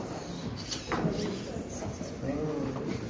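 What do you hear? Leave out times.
Indistinct background voices in a hall.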